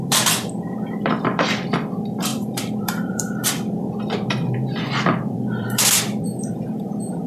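Soft, irregular taps and rustles of diced tomato being dropped and pressed by hand onto a fish lying on aluminium foil, over a steady low background hum.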